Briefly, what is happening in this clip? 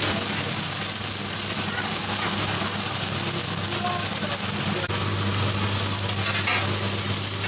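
Batter, egg and shellfish pancakes (hoi tod) sizzling steadily in hot oil on a large flat iron pan, with metal spatulas scraping and tapping on the pan. A faint low hum runs underneath.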